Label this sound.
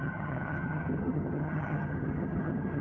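jet airliner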